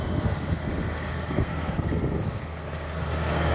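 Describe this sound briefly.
Heavy diesel engines running steadily during a cable recovery of a tipped track loader.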